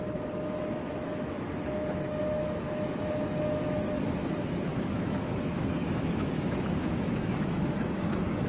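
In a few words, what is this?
train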